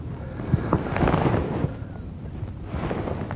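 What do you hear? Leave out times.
Wind blowing across a clip-on microphone, the noise swelling in about three gusts, with a few faint small clicks.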